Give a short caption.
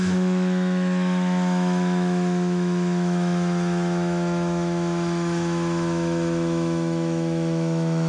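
Honda Civic Type R FL5's turbocharged 2.0-litre four-cylinder with an aftermarket intake and exhaust, run hard on a chassis dyno during tuning.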